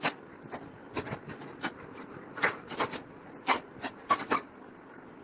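Pencil lead scratching on drawing paper in a quick run of short, irregular strokes, about fifteen of them, stopping a little over a second before the end.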